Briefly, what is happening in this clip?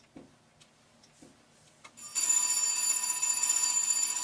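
Telephone ringing.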